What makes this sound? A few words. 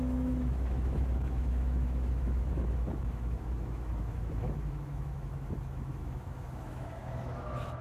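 car engine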